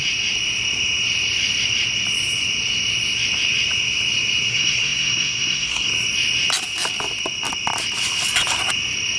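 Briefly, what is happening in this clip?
Night chorus of crickets.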